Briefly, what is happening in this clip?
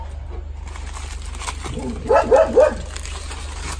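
A dog barking.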